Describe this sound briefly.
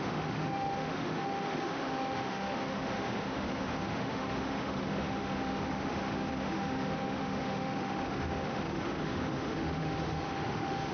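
Automatic car wash running: spinning multicolored wraparound brushes with long strips slap against a car amid water spray, a steady wash of noise with a faint steady machine whine underneath.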